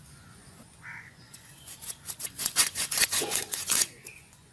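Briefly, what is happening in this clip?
Koi fish (climbing perch), gripped with ash, scraped against the edge of a boti blade to remove its scales.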